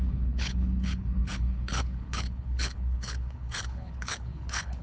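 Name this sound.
brick jointer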